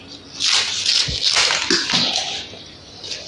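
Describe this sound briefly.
Scissors snipping the tips off folded banana-leaf packets, with the crisp rustle and crackle of the sun-dried leaves being handled: a series of short, sharp snips and crackles.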